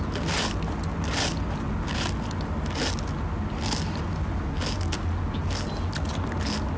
Transformacion-Excitado
distorted sound from the original, excited
distorted, noise, experimental